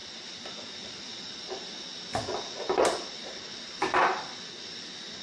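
Small lab items being handled on a table, a variable pipette and a glass screw-top jar: three sharp clicks and knocks about three, three and a half (the loudest) and nearly four seconds in, over a steady faint hiss.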